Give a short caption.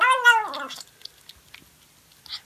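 Siamese kitten meowing while eating.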